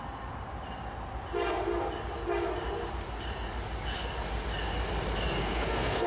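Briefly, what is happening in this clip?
Canadian National diesel freight locomotive approaching and passing while sounding its air horn.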